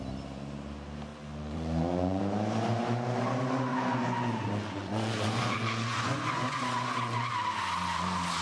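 Nissan 240SX engine revving hard while the car drifts on wet asphalt, with tyres squealing. The engine pitch climbs for a couple of seconds, drops briefly about four and a half seconds in, then holds high. A steady tyre squeal starts about three seconds in.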